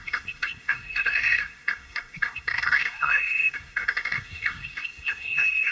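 Repeated bird calls: phrases of quick chattering notes, each ending in a long, steady, high whistle, coming again every second or two.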